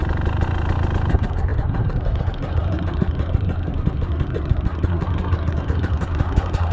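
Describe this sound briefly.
Husqvarna TE300 Pro two-stroke single-cylinder enduro engine idling steadily with a fast, even firing beat.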